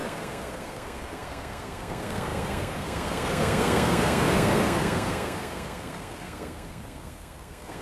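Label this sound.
ocean waves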